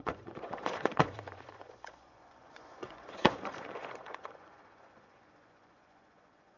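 Car tyres rolling over a row of full aluminium drink cans: two spells of crunching and sharp pops as the cans crush and burst, the loudest pop about three and a half seconds in. A hiss follows and fades out as the foaming drink sprays out.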